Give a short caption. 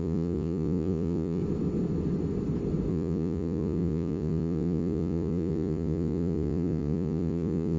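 Steady cabin noise of a jet airliner in cruise: an even, unbroken rumble of engines and airflow heard from inside the cabin, with a faint steady hum on top.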